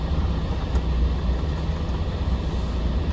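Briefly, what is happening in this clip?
Volvo FH 460 truck's 13-litre six-cylinder diesel engine running at low speed, heard from inside the cab as the truck rolls slowly.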